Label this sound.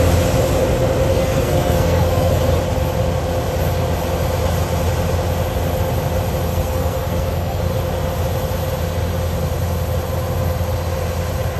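combine harvester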